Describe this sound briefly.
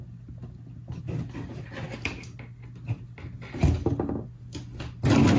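Scattered clicks, taps and rustles of wire and small hand tools being handled against the plastic housing of a bug zapper.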